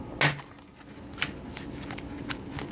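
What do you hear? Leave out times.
Plastic Blu-ray case being handled and opened: a quick run of sharp clicks and snaps.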